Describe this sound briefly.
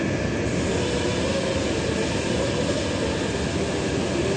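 Steady, loud machine-like background noise with a faint constant whine.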